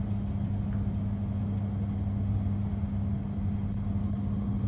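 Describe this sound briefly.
A steady low machine hum at an even pitch, with a few faint clicks scattered through it.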